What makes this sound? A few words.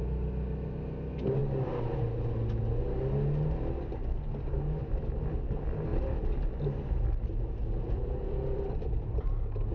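car engine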